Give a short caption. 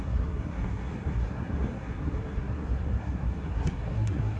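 Low, steady outdoor rumble with no clear pitch.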